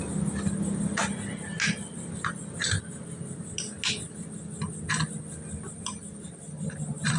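Light, irregular metallic clicks and taps of a fork against a black non-stick wingko mould pan as the cakes are prised up and flipped, about ten ticks with the loudest near two and four seconds in.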